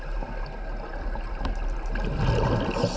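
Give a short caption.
Scuba regulator breathing heard underwater over steady water noise.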